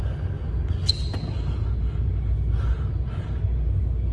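A man doing burpees on a gym floor, breathing hard, with a single sharp knock about a second in, over a steady low rumble of room noise.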